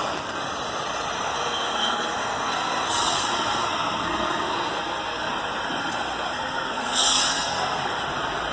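Heavy truck engines running with a steady noise, and two short hisses of compressed air from air brakes, about three and seven seconds in.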